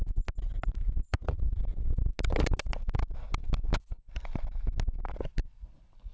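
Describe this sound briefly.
Loud scraping and knocking right on the action camera's microphone, overloading it, with many sharp clicks, as the camera is handled and repositioned.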